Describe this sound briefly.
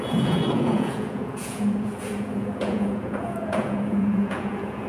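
Chalk tapping and scraping on a chalkboard as words are written, in short strokes over steady room noise.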